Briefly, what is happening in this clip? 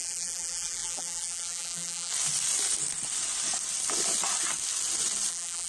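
Sliced ridge gourd sizzling in hot mustard oil in a kadai, the sizzle starting suddenly as the pieces go in and staying steady. A metal spatula scrapes and clicks against the pan as the pieces are stirred.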